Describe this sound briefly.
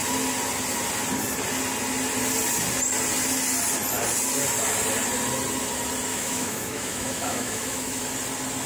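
Wide-format eco-solvent inkjet printer running while printing: a steady hum of its fans and motors.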